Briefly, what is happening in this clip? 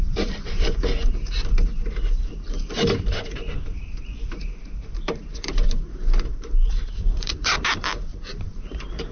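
Rustling and clicking of wiring being handled inside a heat pump's control compartment.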